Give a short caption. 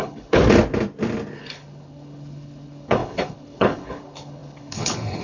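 Kitchen knife slicing fried fish cake on a plastic cutting board: a handful of irregular knocks of the blade against the board.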